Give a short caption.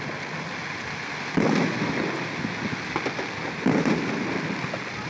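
Fireworks display.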